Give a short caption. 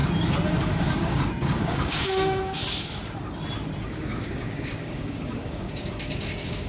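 Diesel work train of cable-drum wagons rolling past on the rails.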